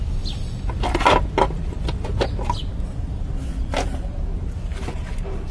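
Plastic knocks and clatter from a mixer grinder's plastic body being lifted, turned over and set around its motor unit, with the loudest clatter about a second in and a few scattered knocks after.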